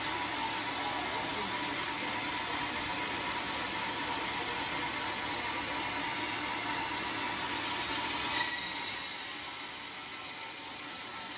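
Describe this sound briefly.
Sawmill band saw cutting lengthwise through a large hollow teak log, a steady rushing machine noise.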